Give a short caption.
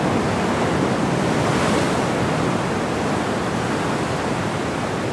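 Ocean surf breaking and washing in, a steady rush of white water.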